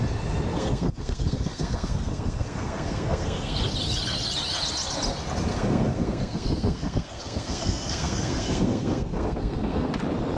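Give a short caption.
Go-kart at racing speed heard from a helmet-mounted action camera: a steady rumble of wind and tyre noise.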